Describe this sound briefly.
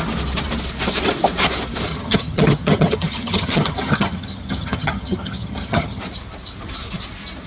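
Empty cardboard milk cartons and corrugated cardboard being handled and set down on a cutting mat: scattered light knocks and rustles.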